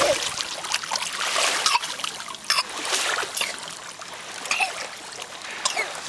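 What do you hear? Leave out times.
Lake water splashing and trickling around a small child in the water, with many short splashes and faint voice sounds.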